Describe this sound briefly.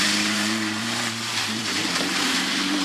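Peugeot 205 rally car driven hard on a wet dirt track, its engine revving up and down through gear changes.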